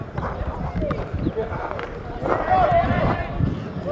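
Voices calling out across an open football pitch, a louder shout about two and a half seconds in, with a few short knocks.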